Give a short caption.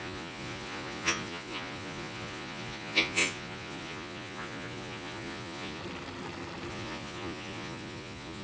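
Chicken and mushrooms sizzling in an uncovered clay pot over a steady low hum, with scattered sharp clinks and knocks of utensils against the pot.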